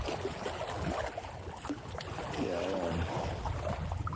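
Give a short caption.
Small waves lapping and splashing against shoreline rocks, with wind rumbling on the microphone.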